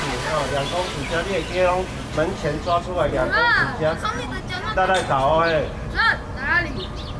Houliao Elementary School, Fangyuan Township - Environmental sounds
Class voice, Aircraft flying through, Practice playing croquet, Birdsong, Distant machine noise, Zoom H6
Changhua County, Fangyuan Township, 頂芳巷, January 2014